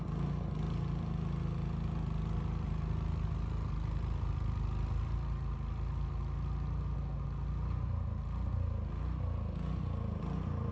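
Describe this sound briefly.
Walk-behind gas snow blower engine running steadily under load as the machine throws snow.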